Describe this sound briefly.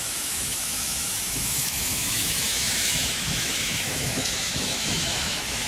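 Wet-street ambience in light monsoon drizzle with traffic.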